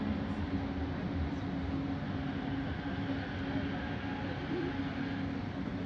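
Bombardier Innovia ART 200 light-metro train's linear induction motor running with a steady hum over the car's rumbling running noise as the train slows along a station platform, heard from inside the car.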